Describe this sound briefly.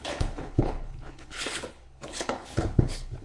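Handling noises on a tabletop: scattered knocks, taps and rustles.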